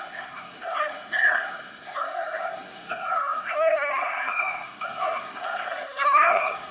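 A pack of rabbit hounds baying on a chase, several dogs giving voice at once in overlapping, repeated bawls, the sound of the pack running a rabbit's track.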